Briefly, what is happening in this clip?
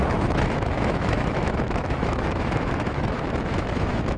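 Strong wind buffeting the microphone: a loud, steady rush of wind noise with no break.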